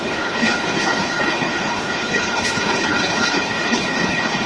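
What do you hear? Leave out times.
Union Pacific merchandise freight train of boxcars rolling past: a steady clatter and rumble of car wheels on the rails, with steady high ringing tones held over it throughout.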